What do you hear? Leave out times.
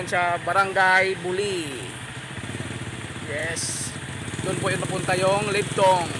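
Motorcycle engine idling steadily, with voices talking over it now and then.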